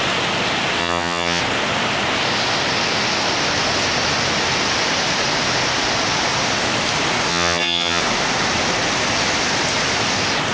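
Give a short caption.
Heavy rain pouring down on a street and its puddles, a dense steady hiss.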